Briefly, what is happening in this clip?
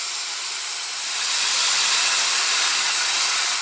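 Paint spray guns hissing as they atomise paint in a spray booth.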